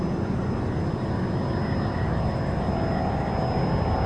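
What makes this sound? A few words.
drone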